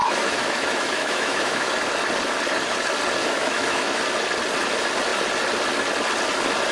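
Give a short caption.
Food processor motor running steadily, puréeing cooked cauliflower into a thick Alfredo sauce: a continuous whir with a faint steady whine.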